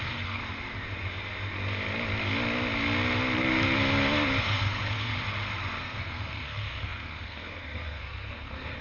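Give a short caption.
Motocross bike engine heard up close from the bike itself, revving up and dropping back again and again as the rider accelerates and shifts gears on a rough dirt track.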